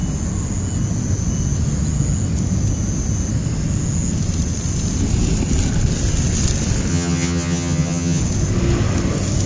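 Insects chirping in thin, high, steady trills that start and stop, over a low rumble on the microphone. About halfway through, a louder crackling hiss joins in, like dry grass rustling.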